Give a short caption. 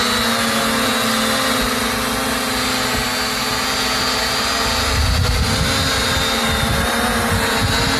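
Z908 Pro mini quadcopter drone in flight close by, its propellers making a steady whine of several pitches that waver slightly as it turns and shifts.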